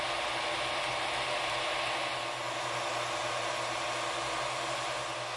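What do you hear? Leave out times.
Creality Ender 3 3D printer running mid-print.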